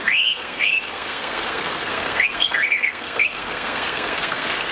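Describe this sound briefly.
Orange-headed thrush singing in loose bursts of quick, varied whistled notes and rising chirps.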